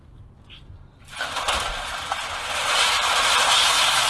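Square-wheeled bicycle rolling along, its rubber-treaded chain tracks running around the steel square wheel frames with a steady scratching, scraping noise. It starts about one and a half seconds in and grows gradually louder.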